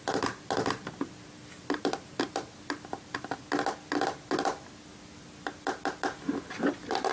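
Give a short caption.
Long fingernails tapping and clicking on a smartphone's hard glossy screen and case, in quick irregular runs.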